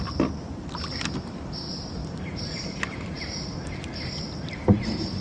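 Crab pot being hauled up on its rope beside a kayak, with a knock against the kayak at the start and again about four and a half seconds in. Behind it, a high pulsing chirp repeats steadily, a little over once a second.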